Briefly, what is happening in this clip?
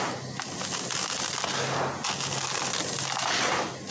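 Dry, gritty red dirt being crumbled and sifted by hand in a tub: uneven crunching and rustling of grains, handful after handful.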